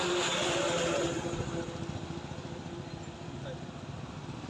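Road traffic: a vehicle passes, loudest in the first second and then fading, over an engine running steadily.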